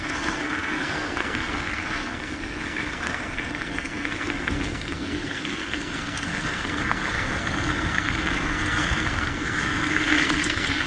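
Diamondback Mission 2 mountain bike rolling fast downhill on a dirt trail: a steady rush of wind over the microphone mixed with tyre noise, over a constant low hum, swelling a little louder in the second half.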